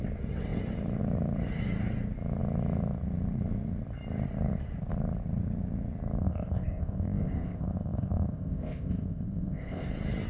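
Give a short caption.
British Shorthair cat purring.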